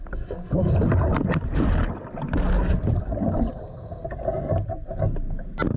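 Underwater sound of a diver's breathing regulator: irregular bubbling rumbles that swell and fade, with a few sharp clicks and knocks.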